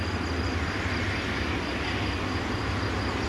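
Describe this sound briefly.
Summer outdoor ambience.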